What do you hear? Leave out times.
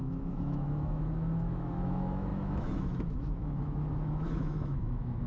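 Subaru WRX's turbocharged 2.4-litre flat-four accelerating hard, heard from inside the cabin: the engine note climbs.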